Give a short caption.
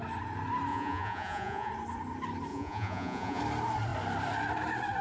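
Pickup truck doing donuts: its rear tires squeal in a continuous, wavering screech while the engine revs up and down again and again.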